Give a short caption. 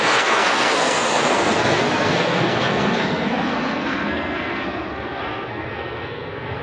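Jet engines of two early swept-wing jet fighters flying past in formation.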